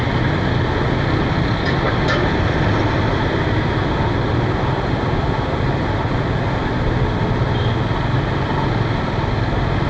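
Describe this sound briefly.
Motor scooter riding through city traffic: its engine and the surrounding road noise make a steady, unbroken din.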